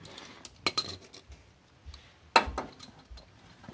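A metal hand tool clinking and knocking against steel while working on bolts under a Jeep: a quick run of sharp clinks about a second in, and one louder clink with a brief ring about two and a half seconds in.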